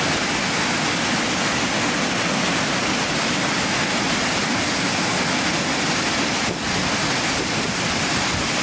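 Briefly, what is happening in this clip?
Steady rushing of a mountain waterfall.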